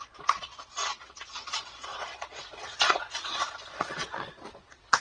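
A magazine mail package being opened by hand: irregular rustling and scraping of the wrapping, with sharp clicks about half a second in and a louder one near the end.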